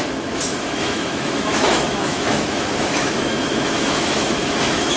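Steady hum of a high-frequency PVC welding machine, with a few clunks and clicks from the welding die and its clamping knobs being handled as the die is mounted and locked; the loudest knock comes about two seconds in.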